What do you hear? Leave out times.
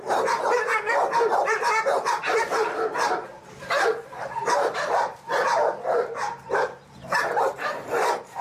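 Many dogs barking at once in kennel runs, overlapping barks with no pause.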